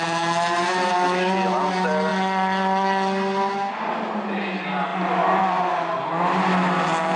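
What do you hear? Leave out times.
Renault Clio hillclimb race car's four-cylinder engine at full throttle, revving up through the gears. Each time the pitch climbs, it drops back as the driver shifts up, over several passes.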